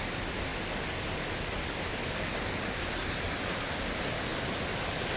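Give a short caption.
Steady rush of a swollen mountain stream tumbling over rocks below a waterfall, running very hard with winter flow.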